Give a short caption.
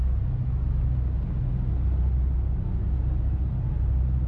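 Steady low drone of a river cruise boat's engine, over an even rushing noise of water and wind.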